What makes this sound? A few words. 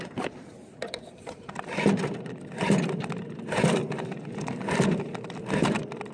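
metal roof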